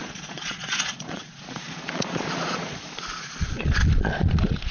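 Light metallic clicks and clinks as a brass spirit burner is handled and set into a Clikstand stove's metal windscreen. From about halfway through, a loud, uneven low buffeting on the microphone.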